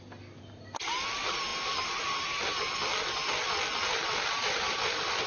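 Electric hand mixer switched on about a second in, spinning up quickly and then running with a steady high whine as its beaters mix cream cheese and mascarpone into whipped cream.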